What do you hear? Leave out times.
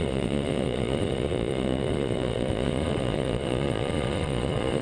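Kawasaki KLX250SF's single-cylinder engine through a Muzzy aftermarket exhaust, running steadily under way.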